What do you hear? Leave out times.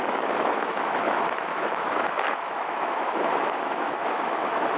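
Jet boat under way on a river: a steady rush of wind on the microphone and water hissing past the hull over the boat's running drive.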